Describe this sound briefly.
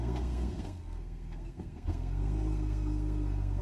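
JCB 3DX backhoe loader's diesel engine running under hydraulic load, revving up and dropping back again and again as the front loader bucket works.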